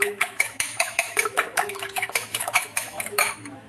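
Metal fork beating eggs in a glass bowl, the tines clicking against the glass about five times a second, stopping about three and a half seconds in.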